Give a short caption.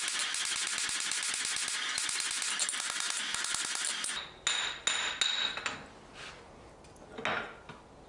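Hand hammer forging a hot bar of O1 tool steel on an anvil: sharp ringing blows of the hammer on the steel.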